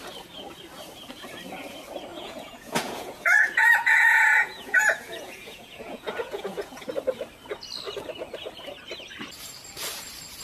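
A rooster crowing once, about three and a half seconds in: a single loud cock-a-doodle-doo lasting about a second and a half.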